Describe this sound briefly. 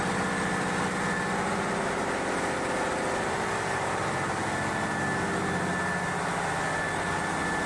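Steady loud drone of diesel engines and machinery running in a ship's engine room.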